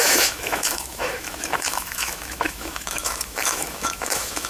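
Close-miked chewing of crusty fried bread: a loud crunchy rush at the very start, then irregular soft crunches, clicks and wet mouth smacks.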